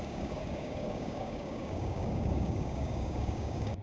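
1974 Honda PC50 moped's small 49cc engine running at low speed as the bike rolls slowly across a car park, with a steady low rumble.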